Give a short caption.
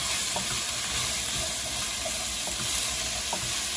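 Chopped cauliflower frying in ghee in a non-stick pan: a steady sizzle, with a spatula stirring and scraping through the pieces now and then.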